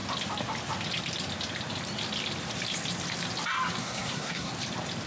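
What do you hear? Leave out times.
Battered shark pieces deep-frying in hot oil in a wok.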